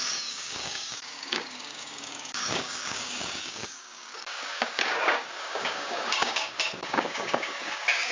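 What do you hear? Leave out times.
Power saws cutting wood in several short bursts: a band saw and a sliding compound miter saw. Between cuts a motor whine falls slowly in pitch as a blade winds down, with knocks from boards being handled.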